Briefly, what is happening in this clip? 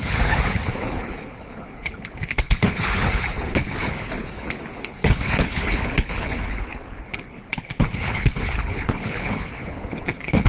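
Aerial firework shells bursting in rapid, irregular succession: many loud, sharp bangs over a continuous low rumble.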